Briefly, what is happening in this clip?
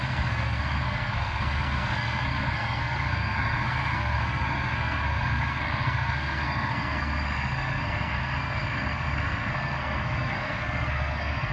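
Towboat's diesel engines running with a steady drone as it pushes barges upriver, with wind buffeting the microphone in a low, uneven rumble.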